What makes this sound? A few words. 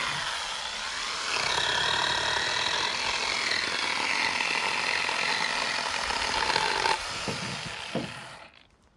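chainsaw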